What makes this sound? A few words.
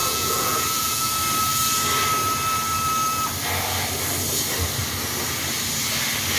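hiss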